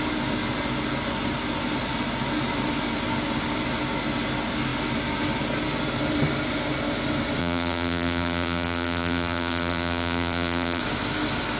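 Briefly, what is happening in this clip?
Kitchen tap running steadily into a stainless steel sink, with a few small ticks.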